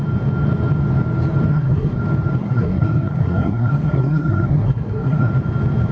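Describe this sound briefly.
Cabin noise inside a Boeing 777-200 airliner descending on approach: a steady low drone from the twin engines and airflow, with a thin steady whine above it.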